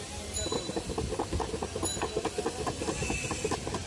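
Black plums (kalo jam) shaken hard in a closed plastic jar to toss them in spice mix, the fruit knocking against the jar walls in a fast, even rhythm of about five or six strokes a second, starting under a second in.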